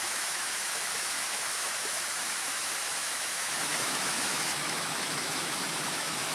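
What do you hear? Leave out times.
Waterfall and cascading mountain stream rushing over rock.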